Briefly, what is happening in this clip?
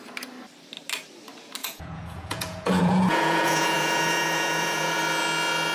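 Light clicks and handling knocks.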